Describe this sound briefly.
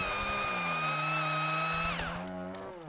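Makita top-handle chainsaw revved in short trigger pulses.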